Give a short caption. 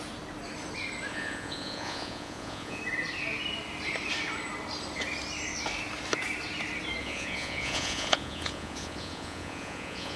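Small birds chirping, mixed with the soft crackle of a cat crunching dry kibble.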